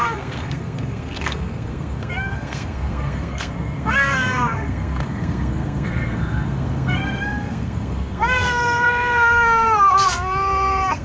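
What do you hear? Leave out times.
A tom cat and a white cat meowing over and over, asking to be fed: a string of separate meows, several falling in pitch.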